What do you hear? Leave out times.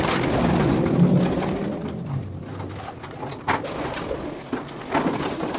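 Domestic pigeons cooing while the flock flaps its wings, leaving their loft cages in a dense rush of wingbeat noise that starts suddenly.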